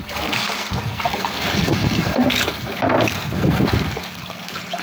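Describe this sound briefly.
Wind buffeting the microphone and sea water splashing against an outrigger boat's hull and float, in uneven gusts and surges.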